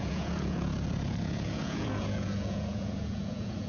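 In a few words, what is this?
engine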